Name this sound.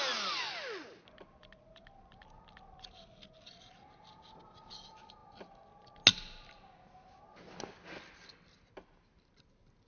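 rotary tool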